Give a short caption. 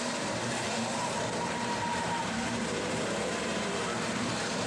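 Many demolition derby cars' engines running and revving at once, a loud continuous mix of engine noise rising and falling in pitch.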